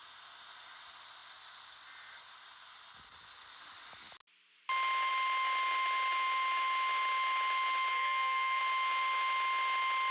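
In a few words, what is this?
alert tone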